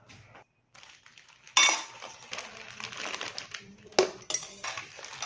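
A steel spatula scraping fried onions out of a pan and clinking on steel plates and bowls. A sharp clatter comes about one and a half seconds in, then scraping and rattling with a few more sharp clinks.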